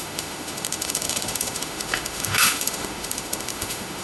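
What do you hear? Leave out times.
Scattered light clicks and knocks of hand tools and a plastic oil catch container under a car.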